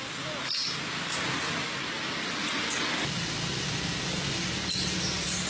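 Toy remote-control car's small electric motor whirring steadily, with a short sharp sound about half a second in. A little past halfway the hiss drops away and a steadier low hum carries on.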